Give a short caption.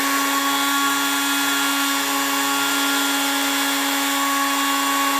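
A 1600 W electric heat gun running steadily: a constant motor hum over the even rush of blown air.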